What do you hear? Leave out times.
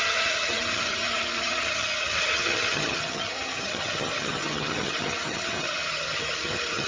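Electric angle grinder running with a steady whine while its abrasive disc grinds rust off a steel motorcycle side stand, a continuous grinding hiss over the motor.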